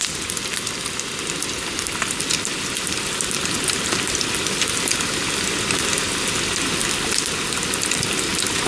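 Potatoes frying in a foil tray of goose fat on campfire embers: a steady sizzle with scattered sharp pops and crackles, the loudest about a third of half a second in and again about seven seconds in.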